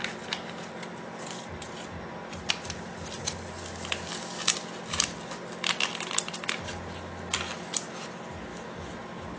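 Small paper-and-foil Sazón Goya seasoning packets being torn open and handled: a run of short, sharp crinkles and tearing rustles over a steady low hum.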